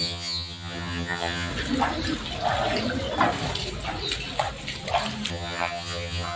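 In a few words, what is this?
water splashing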